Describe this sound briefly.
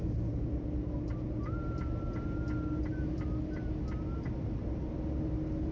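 Heavy truck under way on a wet road, heard from inside the cab: a steady engine and road drone with a hum that rises slightly in pitch.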